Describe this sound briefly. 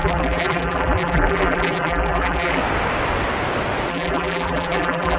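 Ocean surf washing onto the beach, with wind: a steady rush of noise.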